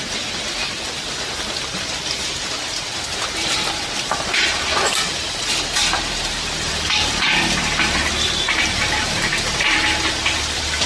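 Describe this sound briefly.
Scattered clicks and light metallic scrapes of small pipe fittings and a valve being handled and screwed onto the outlet of a steel pressure tank.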